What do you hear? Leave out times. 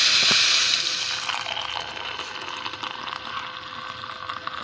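Hot boiled milk poured in a thin stream into a mug of beaten coffee.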